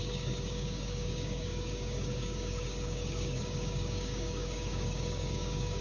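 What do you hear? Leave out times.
Corn peeling (dehulling) machine running steadily, with a low motor hum and a constant humming tone over an even mechanical noise.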